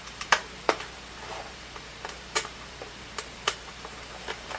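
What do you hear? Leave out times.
Irregular clicks, taps and crinkles of hands working at the taped plastic and cardboard packaging of a Nerf Jolt blaster pack.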